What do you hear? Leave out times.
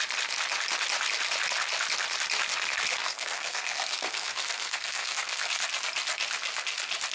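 Ice rattling hard inside a copper-coloured metal cocktail shaker shaken fast and evenly, chilling the drink and frothing the egg white.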